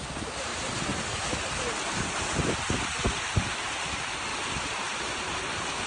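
Fountain jets splashing steadily into a stone basin, an even rushing spray of water, with a few dull low knocks from handling about two and a half to three and a half seconds in.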